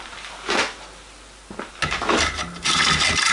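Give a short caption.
Hacksaw cutting through a thick-walled plastic pipe clamped in a vice, in several runs of quick back-and-forth strokes with pauses between them.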